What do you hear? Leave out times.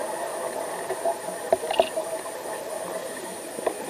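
A scuba diver breathing through a regulator underwater.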